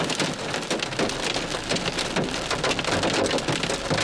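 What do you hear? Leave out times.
Heavy wind-driven hail falling in a dense, steady patter.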